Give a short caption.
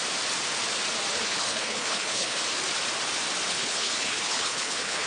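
Steady rainfall: an even, unbroken hiss of rain coming down on the ground and surroundings.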